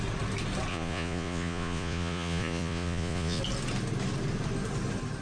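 Hot oil sizzling steadily as spring rolls deep-fry in a wok, with a few light knocks as a wire spider strainer lifts the rolls out.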